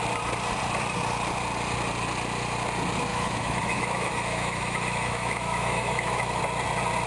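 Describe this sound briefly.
Engine of a BCS 853 walk-behind tractor running steadily under load while pushing a snow blade through snow with an ice crust. The barbell weights hung on its wheels clank a bit as it bumps along.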